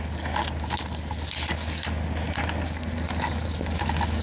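Scattered small clicks and taps of a K&F Concept D254C1 carbon fibre travel tripod being handled as it is reassembled and its legs spread, over a steady low hum.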